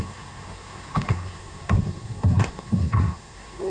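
Computer keyboard being typed on: a handful of irregular keystrokes and knocks with a dull thud to them.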